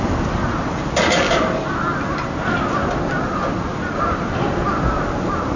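Bonnet bus engine being hand-cranked with a starting handle at the front, with one sharp knock about a second in. Short, repeated caw-like calls follow through the rest.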